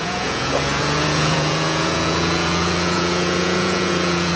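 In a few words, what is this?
car engine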